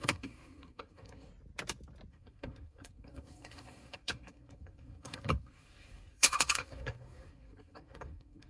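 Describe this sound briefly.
Plastic centre-console trim of a 2015 Acura TLX being pried loose with a small pry tool and by hand. It gives scattered sharp clicks, knocks and snaps as the panel and its clips come free, with quiet stretches between.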